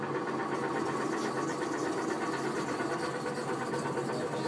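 Ride-on tractor of a kiddie tractor ride, its motor running steadily as it travels along the track, heard from inside the cab.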